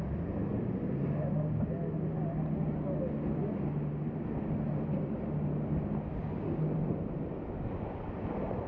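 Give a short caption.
Whitewater rapid rushing and splashing around a raft.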